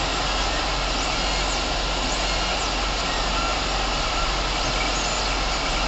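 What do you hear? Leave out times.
Creality Ender 3 3D printer running mid-print: a steady fan hiss with faint whining stepper-motor tones, a few of them briefly gliding in pitch as the print head moves around the part.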